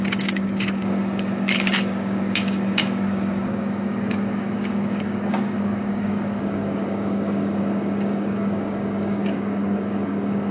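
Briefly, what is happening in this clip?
Scattered light clicks and taps of gloved hands and a knife working cookie dough on a parchment-lined metal baking tray.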